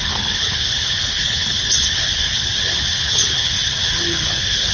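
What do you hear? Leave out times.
A steady chorus of insects droning in the trees.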